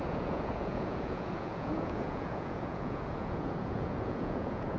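Steady wind buffeting the microphone, a rumbling noise with no distinct events.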